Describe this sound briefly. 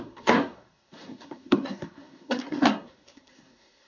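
Black plastic battery box lid being set back on and its latch tabs pressed shut: a few sharp plastic knocks and clicks.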